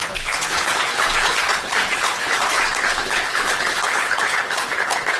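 Audience applauding: dense clapping that starts abruptly and stops near the end.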